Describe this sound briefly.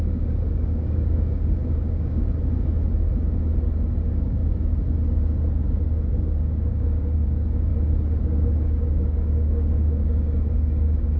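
Steady low road rumble of a car driving along at an even speed: tyre and engine noise with no change in pitch or level.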